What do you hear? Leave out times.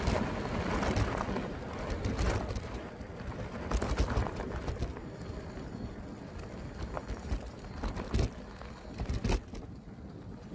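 Off-road electric bike riding over rough ground: a rumble of wind buffeting the microphone and tyres on the trail that swells and eases, with frequent sharp knocks and rattles as the bike takes bumps.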